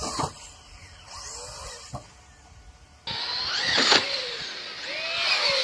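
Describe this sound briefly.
Electric motor and drivetrain of a Traxxas Slash 4x4 RC truck whining as the throttle is worked, its pitch sweeping up and down.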